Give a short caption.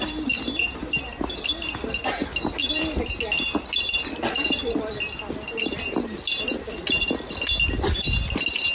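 A small metal bell jingling over and over in short, bright rings, with voices talking faintly beneath.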